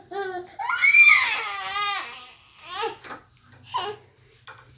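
A toddler's loud, high-pitched wavering shriek about a second in, with short babbled sounds before and after it.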